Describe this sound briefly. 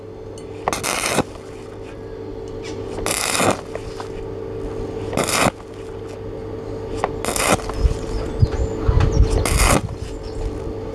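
Stick (arc) welding with a coated electrode.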